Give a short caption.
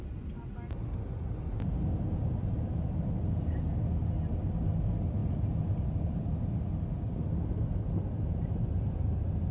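Road and engine noise inside a moving taxi's cabin.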